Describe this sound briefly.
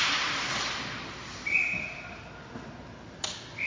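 Ice hockey play on a rink.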